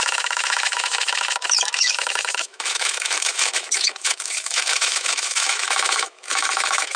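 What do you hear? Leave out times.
Air being sucked out of a vacuum clothes-storage bag through its valve.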